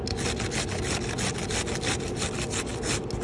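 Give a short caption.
Cabbage being shredded on a cabbage grater.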